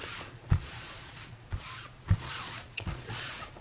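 Hands smoothing a silk-screen transfer down onto a cloth placemat: faint rubbing and swishing of palms over the screen, with a few soft thumps.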